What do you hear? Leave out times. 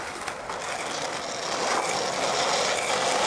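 Skateboard wheels rolling over rough asphalt: a steady rumbling roll.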